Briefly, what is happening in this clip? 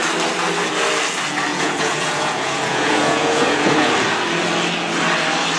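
A pack of Pro 4 dirt-track trucks' four-cylinder engines running hard together around the oval. Several overlapping engine pitches rise and fall as the trucks power through the turn.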